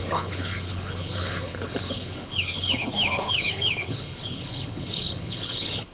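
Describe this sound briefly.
Domestic fowl calling.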